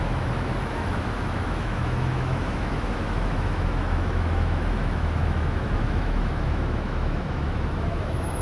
Rue des Serruriers, Strasbourg, Frankreich - Hotel Gutenberg, outside the window, 2nd floor
Street sounds recorded from the window sill on the second floor.